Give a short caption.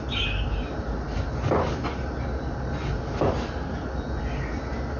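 Kitchen knife slicing through a lemon and knocking down onto a cutting board.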